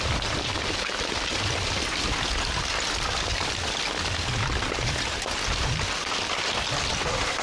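Blocky lava flow front of Soputan's lava dome crackling and clattering as hot blocks tumble and shift down the slope: a dense patter of irregular sharp clicks over a low, uneven rumble.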